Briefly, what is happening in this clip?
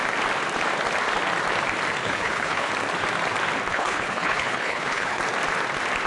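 Concert audience applauding steadily, a dense continuous patter of many hands clapping.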